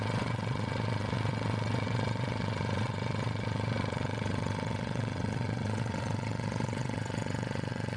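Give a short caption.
Predator 79cc single-cylinder OHV engine: a few faint clicks.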